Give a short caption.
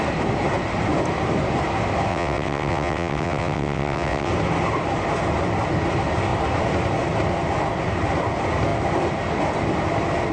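JR Kyushu 813 series electric train running steadily at speed, heard from inside behind the driver's cab: an even rumble of wheels on the rails with a faint steady whine.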